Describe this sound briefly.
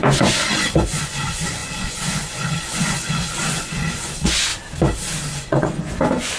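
A long wooden soba rolling pin rolling out buckwheat dough on a wooden board, with a rubbing sound of pin and fingers on the floury dough. Sharp wooden knocks come as the pin drops off the dough onto the board.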